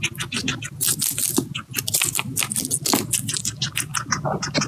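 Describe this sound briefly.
Guinea pig chewing lettuce.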